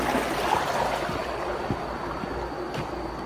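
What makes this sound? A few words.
water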